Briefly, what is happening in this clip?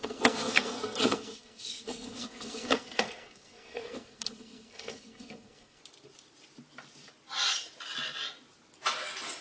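Handling noise from a sewer inspection camera's push-cable reel as the cable is drawn back.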